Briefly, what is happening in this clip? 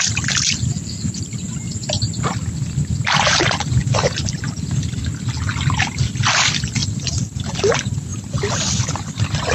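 Shallow, muddy water splashing and sloshing in irregular bursts as a hand-held scoop net is worked through it, with scattered small clicks and drips.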